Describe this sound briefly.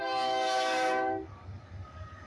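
Diesel locomotive air horn sounding a chord in three blasts.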